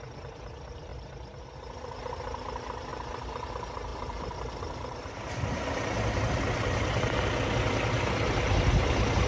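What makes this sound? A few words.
truck engine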